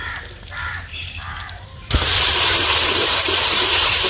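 Ground tomato hitting hot oil and fried onions in a kadai, setting off a sudden, loud, steady sizzle about two seconds in.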